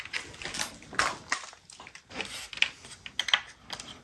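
Light, irregular clicks and scrapes of a hand screwdriver working small screws out of the plastic LED boards inside a Bluetooth speaker.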